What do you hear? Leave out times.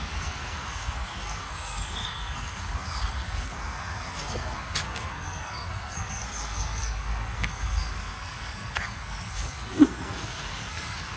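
Garden ambience: wind rumbling on the microphone under a steady hiss, with small birds chirping at times and a few sharp clicks.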